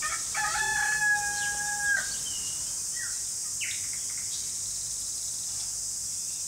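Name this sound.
birds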